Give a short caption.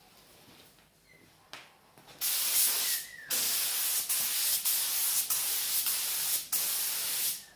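Compressed-air gravity-feed spray gun with a 1.8 mm nozzle hissing as it lays acrylic black paint onto a motorcycle fuel tank.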